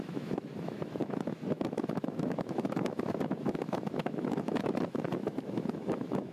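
Heavy wind buffeting the microphone of a vehicle driving fast across desert sand, with the vehicle's engine running beneath it.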